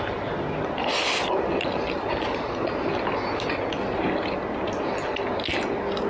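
Close-miked chewing of a mouthful of food: soft wet mouth clicks and smacks, with two short breathy sounds, one about a second in and one near the end.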